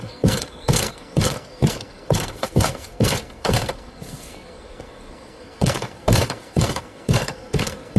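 Kitchen knife chopping garlic on a plastic cutting board: sharp knocks about two a second, stopping for about a second and a half midway, then similar knocks resume.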